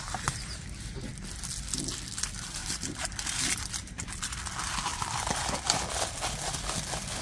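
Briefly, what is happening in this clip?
Rustling and crinkling of a rolled diamond-painting canvas and its film cover as hands unroll it and smooth it flat, with many small clicks and taps.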